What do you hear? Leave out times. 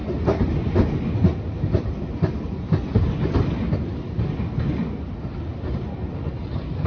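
JR 221 series electric train pulling out and running past.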